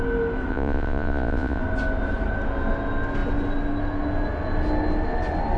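Electric city bus driving, heard from inside the cabin: a steady low road rumble, with the electric drive's whine in several tones that drift slowly in pitch, and a few light rattles.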